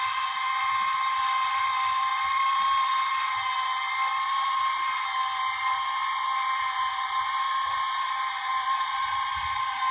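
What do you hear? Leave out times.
Winegard Trav'ler satellite dish's elevation motor whining steadily as it raises the dish during its normal power-up routine.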